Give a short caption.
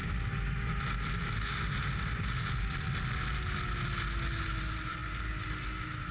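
Snowmobile engine running at trail speed.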